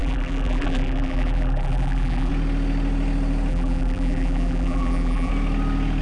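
John Deere 1025R compact tractor's three-cylinder diesel running steadily in neutral. About half a second in, its note shifts to a different steady hum, which holds until near the end, while the hydraulic rear lift is being lowered.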